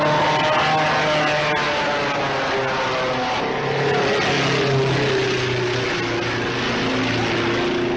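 Engines of several 1.5-litre sports racing cars running at speed, their overlapping notes slowly dropping in pitch in the second half as the cars go by.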